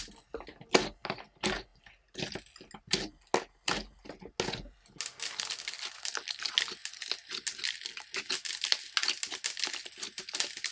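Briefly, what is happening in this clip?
Hands kneading and pressing a large mound of glittery slime, making wet clicks and pops.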